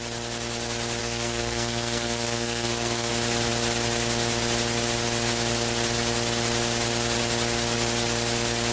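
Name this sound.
mains hum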